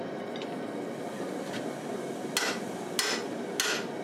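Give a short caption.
Hand hammer striking a punch and drift driven into a red-hot steel hammer head on an anvil, opening the hammer's eye.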